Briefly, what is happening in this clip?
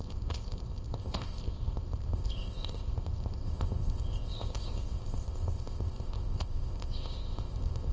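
Wood campfire crackling with scattered sharp pops.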